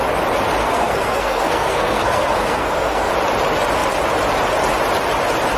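Steady heavy rain falling on foliage: a dense, even hiss with a low rumble underneath.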